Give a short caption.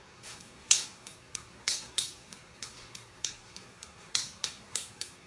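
A ball of clay slapped back and forth between the palms to round it for throwing.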